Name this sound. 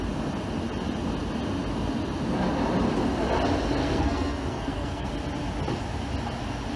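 train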